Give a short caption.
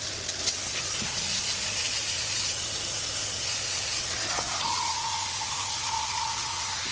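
Aerosol spray can hissing steadily as a mist is sprayed onto the wood pieces.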